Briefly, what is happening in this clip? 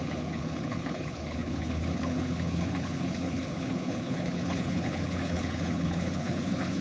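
Rice combine harvester's engine running steadily, growing louder as the machine comes closer.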